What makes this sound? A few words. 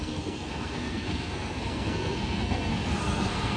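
passenger train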